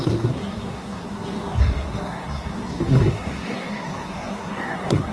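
Songbirds chirping and singing in the surrounding trees over a steady low hum, with a few brief, dull low thumps.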